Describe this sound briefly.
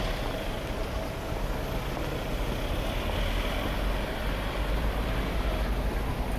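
City street traffic: vehicle engines running and passing.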